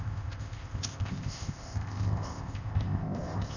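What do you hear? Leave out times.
Wind buffeting the microphone in a low, uneven rumble, with scattered rustles and clicks from a dachshund scampering after a plush toy dragged on a fishing line over grass and gravel.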